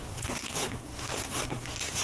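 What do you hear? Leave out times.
Slime full of foam beads being kneaded and stretched by hand.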